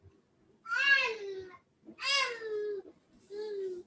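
A cat meowing three times, about a second and a half apart, each meow a smooth falling call, heard over a video-call connection.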